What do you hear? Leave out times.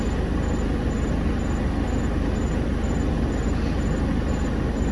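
Heavy truck's diesel engine idling steadily, a low drone heard from inside the cab.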